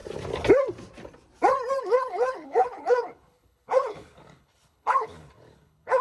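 Dog barking: a harsh, growly bark about half a second in, then a fast run of about six barks, two single barks, and another quick run near the end.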